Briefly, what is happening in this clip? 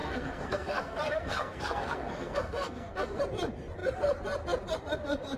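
A man chuckling and snickering to himself in repeated short bursts of laughter.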